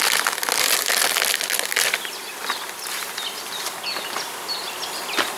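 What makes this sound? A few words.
handling noise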